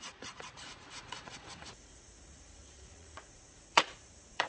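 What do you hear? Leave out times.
Hand chisel working cypress wood.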